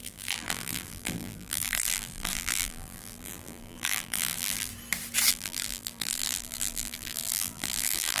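Packing tape and plastic wrap being pulled and torn off a corrugated cardboard box: scattered crinkles and crackles, turning into louder, denser ripping near the end.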